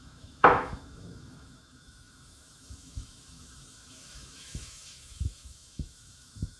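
Butter dropped into a hot enamelled stew pot, landing with one loud thump about half a second in. It then sizzles faintly as it starts to melt on the gas flame, with a few soft knocks as it is pushed around the pot.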